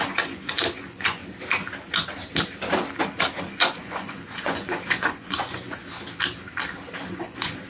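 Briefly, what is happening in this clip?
Close-miked eating: a man chewing, sucking and smacking on spicy chicken feet and leg pieces, making a quick, irregular run of wet smacking and crunching clicks.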